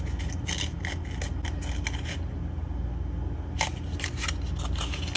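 Irregular faint crisp clicks and rustles of black cardstock being folded and pressed together by hand, over a low steady hum.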